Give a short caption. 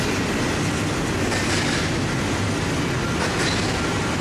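Union Pacific double-stack container freight cars rolling past close by.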